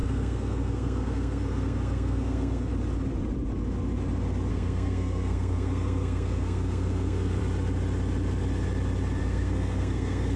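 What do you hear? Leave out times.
Ram 1500's Hemi V8 running with its rear-mounted turbocharger whistling.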